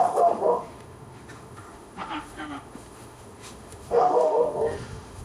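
A pet dog whining and yipping in three short bursts, excited at greeting its returning owner.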